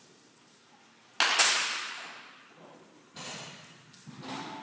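A baseball bat hits a pitched ball in a batting cage: one sharp, loud hit about one and a half seconds in that rings and fades over a second or more, followed a couple of seconds later by several lighter knocks and clatters.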